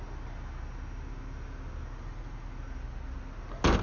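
A steady low rumble, then a single loud slam near the end as the 2003 Hyundai Santa Fe's tailgate is shut.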